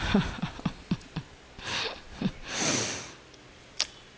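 A woman gives a few short, soft breathy chuckles, then lets out a long sigh. There is one sharp click near the end.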